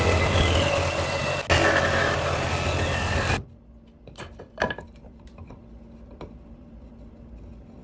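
Jigsaw cutting through an ipe hardwood axe-handle blank clamped in a bench vise. It runs loud and steady for about three and a half seconds, then stops abruptly. A few light wooden knocks follow as the cut blank is handled on the bench.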